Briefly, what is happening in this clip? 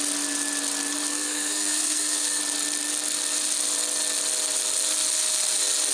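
Shark upright vacuum cleaner running steadily as it is pushed through a pile of gritty debris on a rug.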